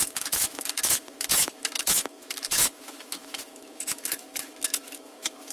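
A cordless power tool runs in short bursts, spinning out the rocker-shaft bolts on a Slant Six cylinder head. About two and a half seconds in it gives way to lighter metallic clicks and clinks as the rocker shaft assembly is lifted off.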